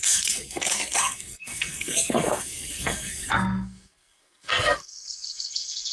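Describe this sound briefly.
Clicks and knocks of close-up handling: a glass bottle's cap twisted and the bottle set down, and cutlery tapping on a wooden cutting board, in short bursts broken by abrupt cuts to silence.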